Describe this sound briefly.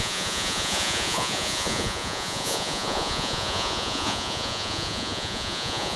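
Steady street traffic noise at a bus stop, with the low rumble of an articulated city bus standing at the stop with its engine running.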